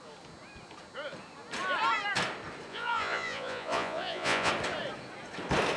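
High-pitched shouts and calls from players and spectators on a soccer field, starting about a second in. Several sharp thuds of the ball being kicked are mixed in, the loudest just before the end.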